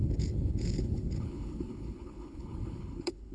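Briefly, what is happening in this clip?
Bicycle riding over a rough, rutted dirt road.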